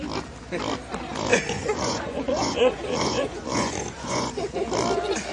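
Pig grunting in short repeated grunts, about two a second, while its belly is rubbed. People laugh and talk over it.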